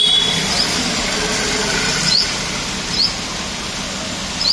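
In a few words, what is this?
vehicle horn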